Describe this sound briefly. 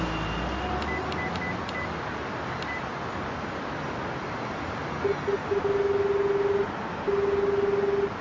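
Mobile flip phone being dialled: a few key presses, each a click with a short high beep.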